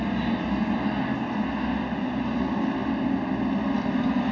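Engines of several Pro Stock side-by-side UTVs racing on a dirt track, heard as a steady engine drone.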